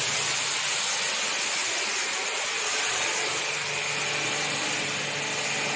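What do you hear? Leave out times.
Electric high-pressure hot water jet machine spraying through its lance, a loud steady hiss of the water jet with a faint hum beneath.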